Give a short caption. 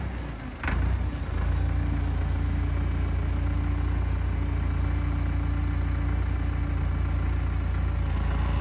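Massey Ferguson MF 30 industrial tractor engine running while the tractor is driven.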